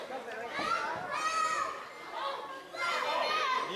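Children in the audience shouting and calling out in high voices over crowd chatter, echoing in a large hall.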